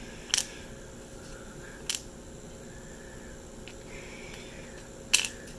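Three sharp little clicks, spaced about one and a half to three seconds apart, as small polyhedral dice are set into the shaped slots of a wooden dice case. The last click, near the end, is the loudest.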